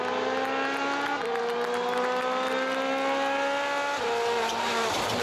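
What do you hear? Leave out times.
Hyundai i20 N Rally1 rally car's turbocharged engine pulling hard.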